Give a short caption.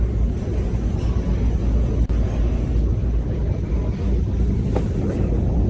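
Steady low rumble and hiss of background noise in a large store, with no distinct events.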